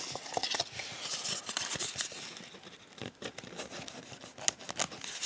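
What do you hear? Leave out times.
Cardboard hang tag being handled and pried open by hand: scattered paper crinkles, scrapes and sharp clicks.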